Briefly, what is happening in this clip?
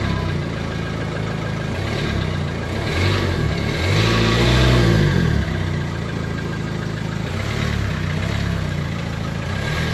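Nissan Micra's 1.5-litre four-cylinder diesel engine, just started, idling with a diesel clatter and revved up and back down several times.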